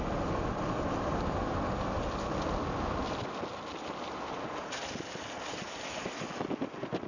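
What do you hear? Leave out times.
Wind buffeting the microphone over a steady rush of rain.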